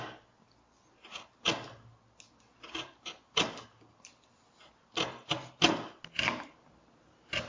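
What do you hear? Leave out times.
Hand carving gouge paring walnut.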